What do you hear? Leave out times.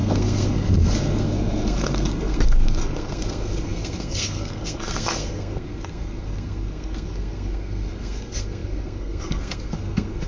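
Steady low hum at an open drinks cooler in a shop.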